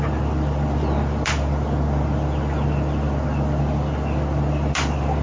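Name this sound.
firecracker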